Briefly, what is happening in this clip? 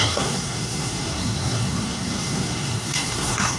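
Chicken mince and green peas sizzling in a metal pot as a metal spoon stirs them, the spoon knocking against the pot a few times.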